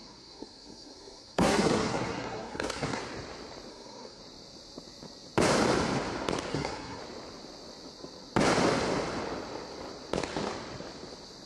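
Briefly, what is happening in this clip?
Consumer firework cakes firing aerial shots.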